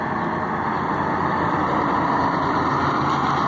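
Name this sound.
bus engine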